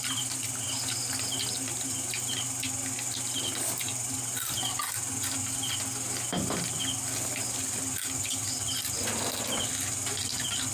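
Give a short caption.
Chewing and crunching of deep-fried crab, with scattered short cracks of shell being broken by hand, over a steady high chirring of crickets and a low steady hum.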